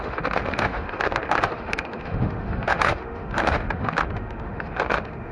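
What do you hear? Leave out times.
Riding noise from a camera mounted on a moving vehicle: steady wind and road rush, broken by frequent sharp, irregular bumps and rattles.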